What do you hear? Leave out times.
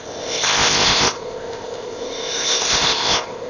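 Wood lathe motor coming up to speed.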